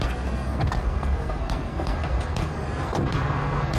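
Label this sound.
ball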